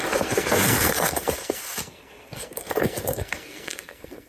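Crinkling and rustling of packaging stuffing being pulled out of a handbag, busiest in the first two seconds, then quieter with a few scattered light rustles and clicks.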